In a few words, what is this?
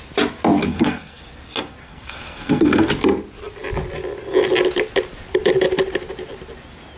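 blender jar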